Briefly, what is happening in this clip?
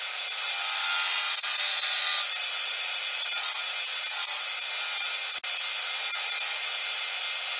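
Bench belt sander running with a steady hiss while a small metal charm is pressed against the belt.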